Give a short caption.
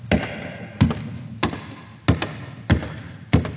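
Footsteps.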